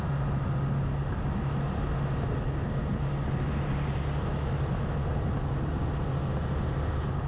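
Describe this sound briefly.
Motorcycle engine running steadily under way, with wind and road noise.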